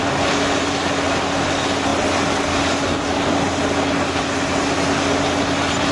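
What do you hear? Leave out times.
Diesel engines of crawler bulldozers running under load as they push soil, a steady drone with a constant hum and no breaks.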